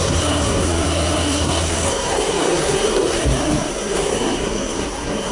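Spindleless rotary veneer lathe running, peeling a log into a thin sheet of face/back plywood veneer: a loud, steady mechanical din with a hum through it. A low part of the hum drops out about two seconds in.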